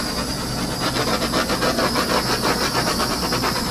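Small handheld torch flame running steadily over wet acrylic paint to pop bubbles: a steady hiss with a fast, even flutter.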